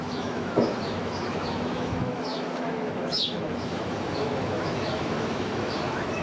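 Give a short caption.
Birds chirping over and over.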